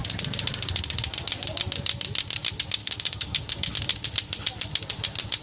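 Several latto-latto clacker toys being played at once: the pairs of hard plastic balls on strings knock together in a fast, unbroken clacking. The overlapping streams make many sharp clacks a second.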